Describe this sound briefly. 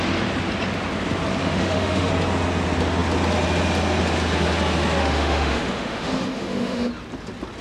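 Heavy earth-moving machinery running with a steady low drone under a rush of pouring gravel and dirt.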